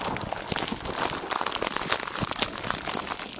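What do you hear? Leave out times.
Clear plastic wrap crinkling and crackling as fingertips squeeze and rub it close to the microphone, a dense, continuous run of tiny crackles.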